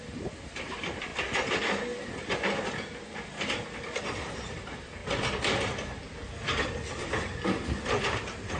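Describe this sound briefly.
Crawler excavator working: a low, steady diesel rumble with irregular heavy metal clanks and knocks, some ringing briefly.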